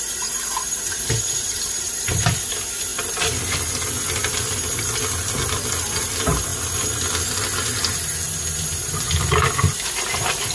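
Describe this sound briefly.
Kitchen tap running into a stainless steel sink, water splashing over vegetables in a plastic colander as they are rinsed by hand.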